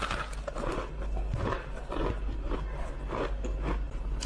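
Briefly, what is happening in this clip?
Close-up biting and chewing of fluffy, dry frozen ice, a dense run of crisp crunching and crackling.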